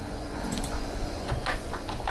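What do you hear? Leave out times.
Computer keyboard keys being typed.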